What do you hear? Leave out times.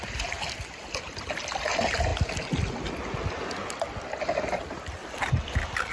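Water sloshing and gurgling, with scattered light clicks and knocks from toy cars being handled in the water.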